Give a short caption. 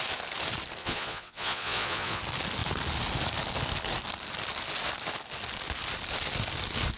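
Packaging handled by hand.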